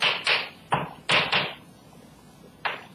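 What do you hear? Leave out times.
Chalk tapping against a chalkboard with each stroke of handwriting. A quick run of sharp taps comes first.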